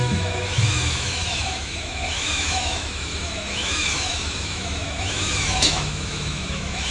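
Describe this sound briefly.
Corded electric hand drill boring into aluminium window-frame profile.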